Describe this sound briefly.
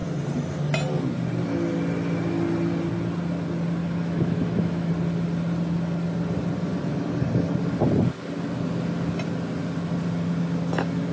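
Hammer tapping on steel at a cylinder head repair: single knocks.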